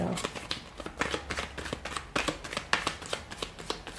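A tarot deck being shuffled by hand: an irregular run of light, quick card clicks and flicks as the cards slide and drop against each other.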